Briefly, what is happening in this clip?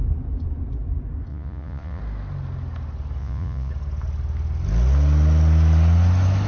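1970 Mercedes-Benz 280 SL's 2.8-litre inline six-cylinder engine running steadily as the car cruises, heard from inside the cabin.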